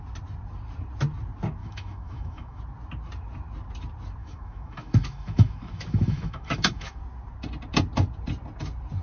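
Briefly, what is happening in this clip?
Hand screwdriver turning T25 Torx screws into the plastic dashboard trim: scattered small clicks and knocks.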